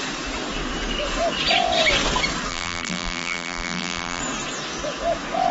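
A dove cooing twice, each phrase two short low notes followed by a longer falling coo, about four seconds apart. Faint high chirps from small birds come between the phrases, and a single sharp click sounds about one and a half seconds in.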